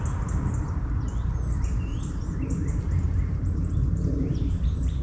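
Songbirds chirping and calling, with many quick high chirps and a few sweeping calls about one to two seconds in, over a steady low rumble of wind on the microphone.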